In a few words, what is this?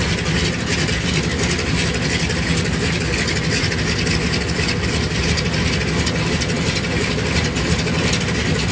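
aircraft engine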